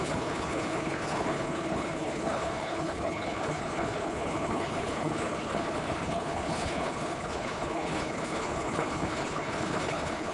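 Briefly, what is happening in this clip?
Alexander Dennis Enviro400 double-decker bus driving, heard from inside on the lower deck: a steady whine from the drivetrain over engine and road noise.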